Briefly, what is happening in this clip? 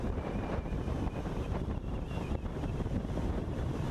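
Steady wind rush buffeting a helmet-mounted action camera's microphone on a motorcycle at road speed, with the bike's running and road noise mixed in.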